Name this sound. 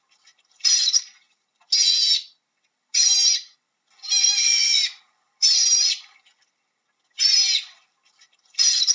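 otter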